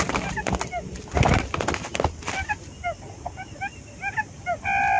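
Quail calls: many short chirps repeated at several pitches, with a cluster of rustles and knocks in the first half, loudest about one and a half seconds in. A brief steady held note sounds about five seconds in.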